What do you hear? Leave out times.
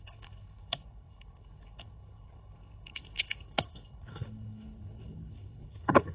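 Hard-boiled egg being peeled by hand: an irregular scatter of small, sharp cracks and ticks as the shell breaks and flakes fall into a plastic cup.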